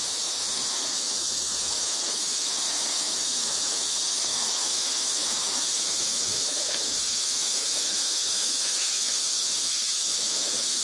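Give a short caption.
Tap water splashing into a plastic basin full of Indian borage leaves as hands rinse and turn them, over a steady high hiss.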